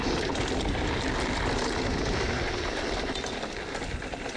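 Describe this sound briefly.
Cube Two15 downhill mountain bike ridden fast down a dirt and gravel track: tyres rumbling over dirt and loose stones, and the bike clattering over bumps, under heavy wind rush on the camera microphone.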